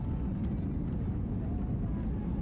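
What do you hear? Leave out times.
Cabin noise in an Airbus A320 on its landing roll: a steady, loud low rumble of the engines and the wheels on the runway as the aircraft slows.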